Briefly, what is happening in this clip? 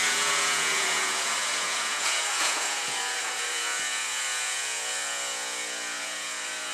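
Toy compressed-air piston engine driving its propeller: a few faint clicks.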